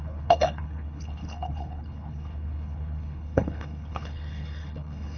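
Whisky being poured from a bottle into a tasting glass, with a clink about half a second in and a single sharp knock about three and a half seconds in.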